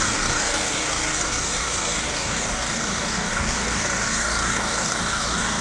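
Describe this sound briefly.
Mercedes 2.7-litre five-cylinder turbo diesel engine idling steadily with the bonnet open, heard up close in the engine bay.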